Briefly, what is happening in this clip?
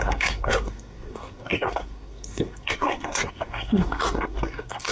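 Close-miked biting and chewing of sauce-braised lamb ribs, meat pulled off the bone by mouth: irregular wet smacks and sharp clicks, with a few louder, longer bites.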